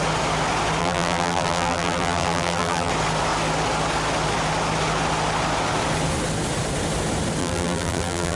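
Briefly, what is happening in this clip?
A motorboat running across the lake: a steady engine drone under the rush of water along the hull and wind on the microphone.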